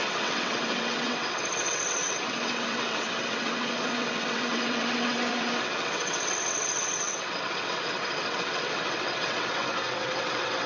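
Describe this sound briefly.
Metal lathe turning a steel lead screw blank while a narrow parting tool plunge-cuts a thread-relief groove: steady cutting noise over the lathe's running hum.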